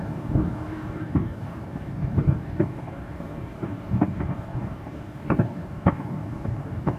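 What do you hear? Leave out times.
Fireworks bursting: an uneven string of bangs and pops over a low rumble.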